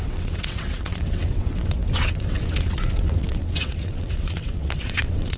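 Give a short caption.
Slime packed with foam beads being squeezed and kneaded by hand, giving irregular crunchy crackles and popping clicks over a steady low hum.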